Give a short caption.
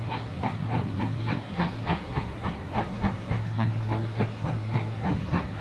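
GWR Manor class 4-6-0 steam locomotive No. 7820 Dinmore Manor hauling a short goods train.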